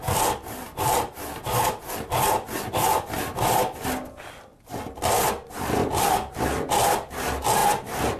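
Hand saw ripping along the top edge of a board, establishing the starting kerf for a resaw cut. The strokes come short and quick, about three a second, with a brief pause about four and a half seconds in.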